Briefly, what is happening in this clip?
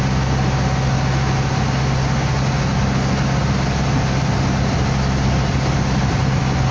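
A water taxi's engine running steadily under way, heard on board: a constant low hum with a steady rush of noise over it.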